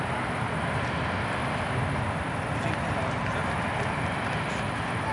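Steady background hum of distant city traffic, with no distinct events.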